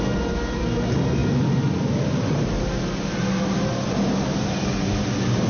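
Steady rumbling noise heard on board a water dark ride: the ride boat moving along its channel amid the ride's machinery, with a few low held tones underneath.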